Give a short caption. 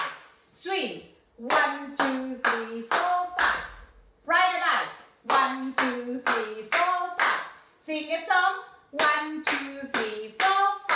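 Hand clapping in repeated rounds of about five quick claps, with a woman's voice counting along to each clap.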